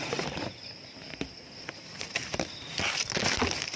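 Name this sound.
leaves rustling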